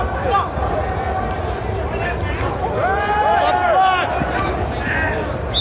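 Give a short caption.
Men shouting and calling out during a flag football play inside an air-supported sports dome, over a steady low hum.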